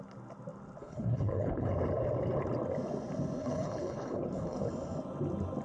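Muffled underwater rushing and bubbling water noise, swelling about a second in and then running on.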